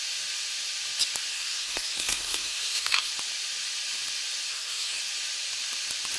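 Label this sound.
LEGO bricks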